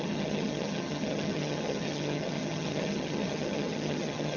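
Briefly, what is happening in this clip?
Steak and vegetable kebabs on metal skewers sizzling on a hot electric stovetop grill.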